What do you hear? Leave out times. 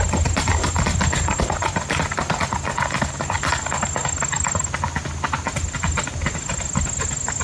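Hoofbeats of a single-footing stallion moving fast on a gravel road in a quick, even four-beat gait.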